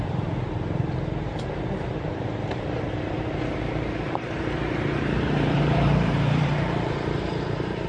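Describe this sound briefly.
Road traffic going by.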